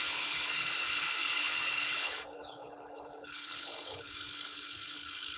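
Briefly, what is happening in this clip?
Huina 1593 remote-control excavator's electric motors whining as it moves its boom and arm and turns, running in several spurts that start and stop sharply.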